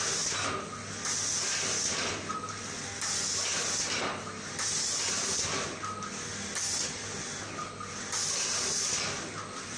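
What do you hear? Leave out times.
Air spray guns on an automatic flatbed spray finishing machine hissing in repeated bursts as they spray finish onto MDF cabinet doors.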